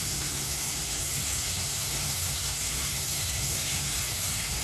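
Marinated chicken pieces sizzling in melted butter and oil in a non-stick frying pan: a steady frying hiss.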